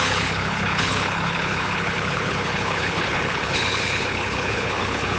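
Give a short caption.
Sonalika DI 47 RX tractor's diesel engine running steadily as the tractor works through flooded paddy mud, with scattered sharp clatter here and there.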